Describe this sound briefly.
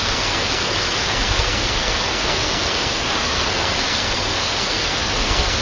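Wind hissing through the forest trees, a steady noise with no distinct call or knock standing out.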